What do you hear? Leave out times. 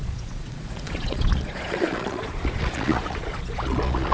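Wind buffeting the microphone over the swish and splash of someone wading through shallow marsh water.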